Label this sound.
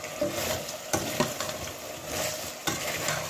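frying food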